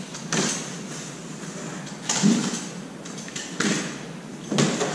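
Box cutter slicing through packing tape on a large cardboard box: several short rasps, each starting sharply and fading within about half a second.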